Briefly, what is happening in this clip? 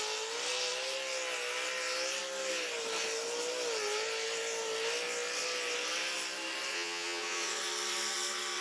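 Modified Chevrolet pulling truck's engine held at full throttle, working hard against the weight-transfer sled.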